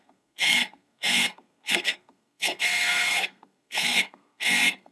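Screw-driven autofocus of a Nikon 300mm f/4 AF ED-IF lens on a Nikon D300, whirring in about six short bursts as it racks focus back and forth; the mechanism is far from silent.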